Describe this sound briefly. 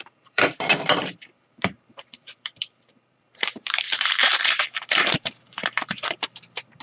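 Trading card packs and cards handled on a table.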